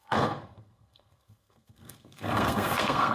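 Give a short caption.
Metalworking workshop sounds: scattered clunks and knocks.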